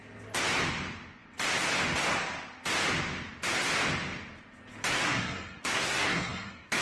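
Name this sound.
pistol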